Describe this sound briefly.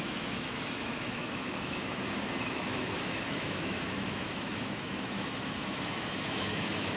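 A General Electric E42C electric locomotive and its passenger coaches move along the platform with a steady loud rumble of wheels on rail.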